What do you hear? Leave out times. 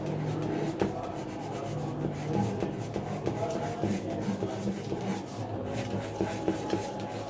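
Graphite pencil scratching across paper in many quick, short strokes as palm fronds are sketched, over a low steady hum.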